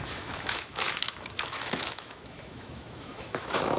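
Paper pages of a large hardcover picture book rustling as the book is handled and a page is turned, in several short bursts over the first two seconds and once more near the end.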